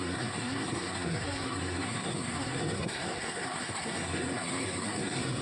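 Tractor engine running steadily while the Brent Avalanche grain cart's unloading auger is raised hydraulically from its folded position, with a single knock about two and a half seconds in.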